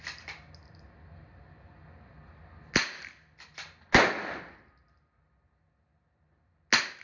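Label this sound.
rifle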